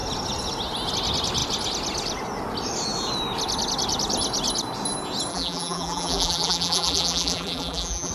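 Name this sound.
songbird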